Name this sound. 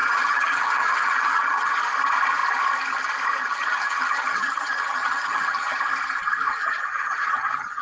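stream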